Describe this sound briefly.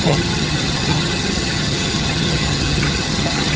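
Steady hiss of background noise, with a few short, soft rustles and taps as a foil-faced insulation cover is handled and pressed around a pipe coupling.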